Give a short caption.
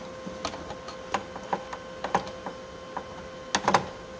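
Scattered small clicks and taps of a screwdriver and parts being handled inside a Mimaki UV printer's metal frame.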